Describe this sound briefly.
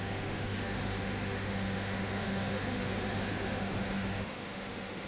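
Single-stage back-pressure steam turbine and its generator running at load: a steady loud hiss and drone with a constant hum and a high steady whine.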